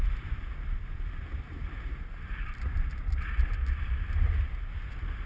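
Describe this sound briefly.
Snowboard base and edges sliding and scraping over bumpy, cut-up packed snow, a continuous rushing hiss that surges louder at a few points, with wind rumbling on the microphone.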